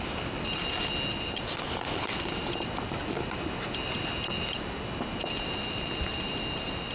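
A thin paper instruction leaflet being unfolded and handled, crinkling and crackling in many small irregular clicks. A high steady whine comes and goes behind it.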